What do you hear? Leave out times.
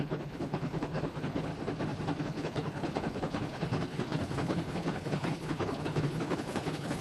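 Steam locomotive working hard under load, its exhaust beats quickening until they blend into a steady rumble.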